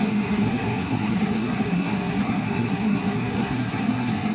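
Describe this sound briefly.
A steady low mechanical hum with an even hiss over it, unchanging in pitch and level.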